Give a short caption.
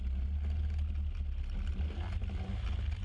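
Microlight trike's engine and pusher propeller running at taxi power, a steady low drone. The engine is running rough and missing, which the owner says it does at everything but full throttle.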